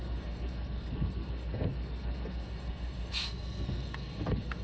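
Inside a car's cabin while stopped: a steady low engine rumble at idle, with the windshield wipers sweeping the rain-wet glass. A short swish comes about three seconds in, followed by a few light ticks.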